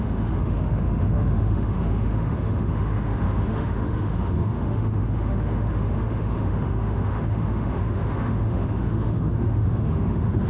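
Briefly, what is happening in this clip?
A car driving along a road: steady engine and tyre rumble.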